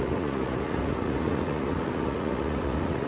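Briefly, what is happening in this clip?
1996 Bard 3-ton wall-mounted heat pump running steadily in cooling mode: a low, even hum under a steady rush of air from the unit.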